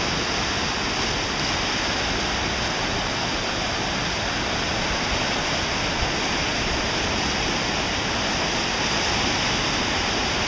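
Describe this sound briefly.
Steady rush of churning water in a water ride's channel.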